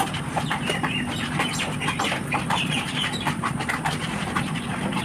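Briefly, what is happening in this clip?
Wet squelches and light clicks of marinated chicken pieces being handled and pushed onto metal skewers in a glass bowl, over a steady low hum, with a few faint bird calls in the background.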